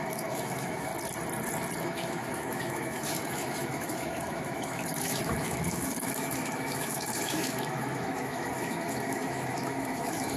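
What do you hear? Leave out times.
Bathroom sink tap running steadily, the stream falling onto hands and a kitten's wet fur in the basin.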